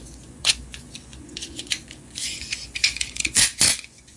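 Scattered clicks and small rattles of a plastic snap-off box cutter being handled, its blade slider pushed; the cutter is acting up. Two louder clicks come close together about three and a half seconds in.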